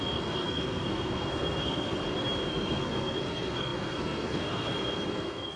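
Steady machinery noise in a natural stone processing factory hall, with a thin, high, steady whine running over it, fading out near the end.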